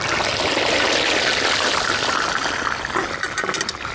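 Smoked whole chicken dropped into frying oil at about 330°F in a plow-disc fryer: the oil sizzles, swelling over the first second or two and then easing, with sharp crackling pops near the end.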